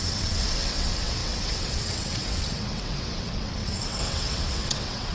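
Steady outdoor background noise: a low rumble and a high hiss that swells now and then, with one sharp click about four and a half seconds in.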